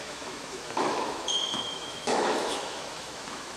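Tennis ball being struck by a racket and bouncing during a rally on an indoor court, two sharp hits about a second in and just over two seconds in, each echoing in the hall. A short high squeak comes between them.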